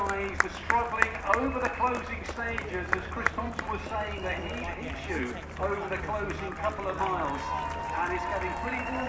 The finishing line at the first Brighton Marathon. A slightly irritating event commentator!
18 April 2010, 12:30